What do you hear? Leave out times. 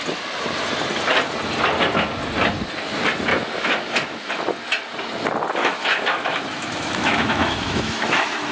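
CAT 320C hydraulic excavator working: its diesel engine runs steadily under a continual clatter of metal knocks and rattles from the tracks, bucket and stones.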